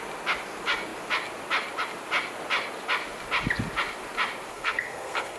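Chukar partridge calling a steady series of short 'chuck' notes, about two to three a second.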